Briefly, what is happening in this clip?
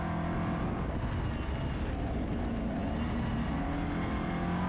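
Race car engine running hard without a break.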